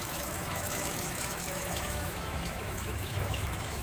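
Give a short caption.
Water running steadily over raw chicken pieces as they are washed by hand.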